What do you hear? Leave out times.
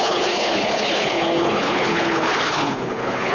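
Rally car engine revving hard as it accelerates, its note climbing.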